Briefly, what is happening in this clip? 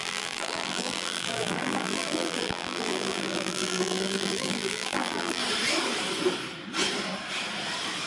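Radio-controlled monster trucks launching and racing flat out across a concrete floor: a loud, steady whine and hiss of their motors and tyres that starts suddenly.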